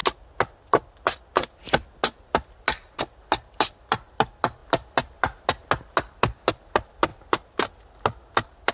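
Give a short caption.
Hatchet chopping a birch pole.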